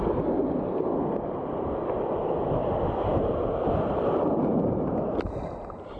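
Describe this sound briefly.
Surf washing over a shallow coral reef flat.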